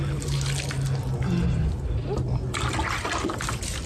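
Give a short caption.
Water trickling and dripping back into a plastic bucket as a wet cloth is squeezed out over it, with small scattered splashes.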